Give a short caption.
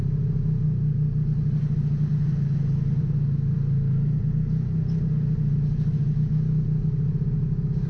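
Polaris RZR XP 1000 side-by-side's engine running at fairly even revs, a steady low drone with small rises and dips in pitch.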